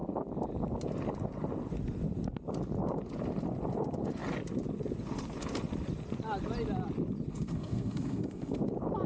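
Wind buffeting the microphone of a camera on a mountain biker riding fast down a dirt track. Under it are the rumble of the tyres on the dirt and frequent rattles and knocks from the bike over the bumps.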